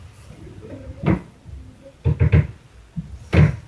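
Heavy thuds and bangs from the apartment upstairs, taken for stomping: one about a second in, a quick run of three a little after two seconds, and the loudest near the end.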